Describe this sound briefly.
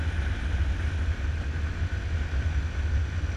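Yamaha Fazer 250 single-cylinder four-stroke engine running steadily at cruising speed, under heavy wind rush on the camera microphone.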